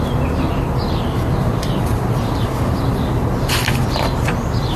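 Small birds chirping faintly and intermittently, with a brief paper rustle about four seconds in as a page of the book is turned.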